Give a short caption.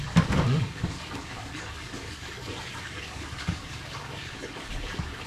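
Tap water running steadily into a sink.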